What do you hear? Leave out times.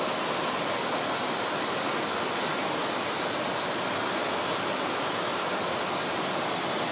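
Textile carding machine running in a spinning mill, a loud, steady rushing noise that does not change.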